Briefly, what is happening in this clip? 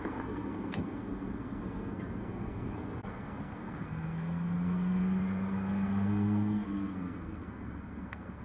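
A Kia Rio's four-cylinder engine idling with a steady low hum.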